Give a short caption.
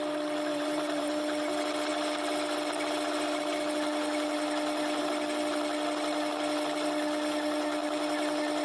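Sherline milling machine spindle running with a steady whine.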